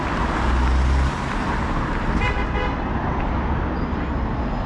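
Street traffic noise: a heavy vehicle's engine rumbles past and fades about a second in, then a short vehicle horn toots once about two seconds in.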